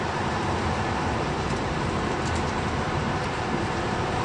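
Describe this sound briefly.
Steady wash of rain mixed with the hum of city traffic from the street below.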